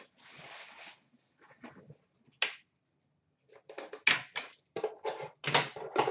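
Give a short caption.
Card boxes and a metal card tin being handled and set down on a glass counter.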